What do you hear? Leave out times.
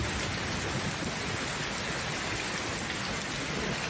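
Steady heavy rain with rolling thunder.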